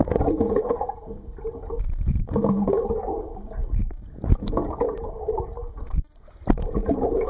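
Muffled underwater sloshing and gurgling picked up by a submerged camera. It surges and fades about every two seconds, with a few sharp clicks in between.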